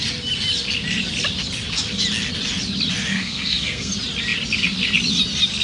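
Small birds chirping and calling, many short high calls overlapping throughout, over a low, steady background murmur.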